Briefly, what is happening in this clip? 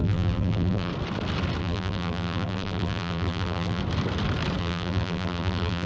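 Steady heavy rain hissing and pattering on a vehicle.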